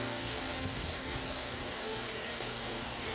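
Steady drone of a mobile crane's diesel engine running while it holds the suspended roller tyre, with a low rumble and a faint high whine; a single light knock about a second in.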